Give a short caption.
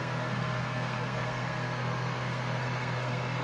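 Steady low electrical hum with an even, fan-like hiss over it, unchanging throughout, from the bench equipment while the transceiver is keyed and transmitting a 20-watt AM carrier.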